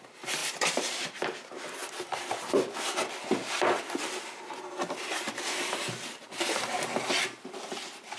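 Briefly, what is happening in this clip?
Cardboard packaging being handled and opened by hand: continuous scraping and rustling of cardboard, with many sharp knocks.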